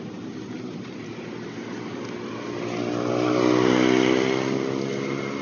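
A motor vehicle's engine passing by, swelling to its loudest about three and a half seconds in and then fading.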